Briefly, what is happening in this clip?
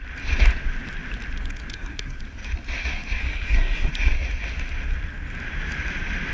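Small quadcopter drone's propellers humming steadily.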